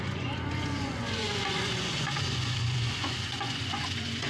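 Chopped green beans and carrots tipped into a hot wok, starting to sizzle about a second in and frying steadily, with a few sharp clinks against the wok.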